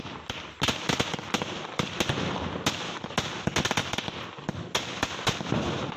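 A saravedi, a long chain of small firecrackers, going off in a rapid, irregular string of loud bangs and crackles that stops right at the end.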